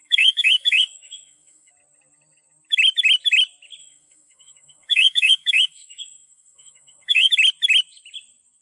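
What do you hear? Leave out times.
Sooty-headed bulbul (kutilang) calling.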